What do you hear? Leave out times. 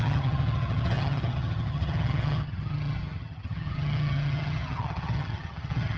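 Sport motorcycle engine running with a steady low rapid pulse, ridden off along a dirt path.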